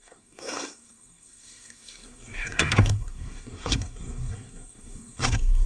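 Handling noise in a Bonafide RVR 119 fishing kayak as a hooked bass is landed: a low rumble starting about two seconds in, with several sharp knocks on the hull, the loudest near the end.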